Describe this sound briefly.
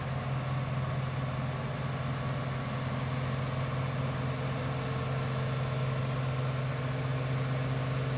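Cummins diesel engine of a 1000 kW mobile generator set running steadily after startup: a loud, even, low drone.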